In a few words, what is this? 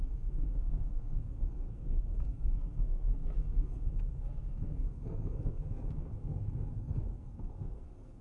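car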